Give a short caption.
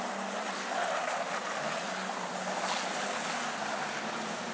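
Engines of several street stock sedans at racing speed on a dirt oval, a steady loud engine note under a dense rush of noise, with a few brief sharp ticks.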